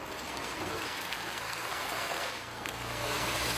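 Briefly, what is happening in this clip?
Hydraulic machine bucket working a heap of scrapped circuit boards.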